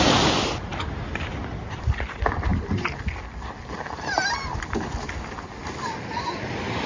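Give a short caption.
Ocean surf washing onto a sandy beach, with wind on the microphone.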